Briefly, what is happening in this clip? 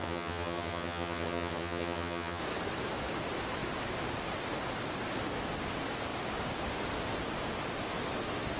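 Mountain stream cascading over boulders in a narrow rock gorge: a steady, unbroken rush of water.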